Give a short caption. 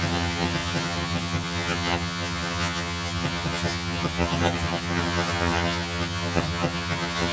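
Steady rain falling, with many small drops tapping on an umbrella held overhead.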